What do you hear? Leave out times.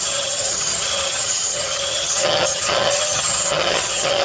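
A small bench belt sander with a narrow belt runs with a steady hum. Wood is pressed against the moving belt and sanded.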